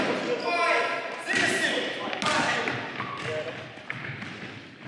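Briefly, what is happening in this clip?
Futsal ball being kicked and bouncing on a wooden sports-hall floor: a few sharp thuds.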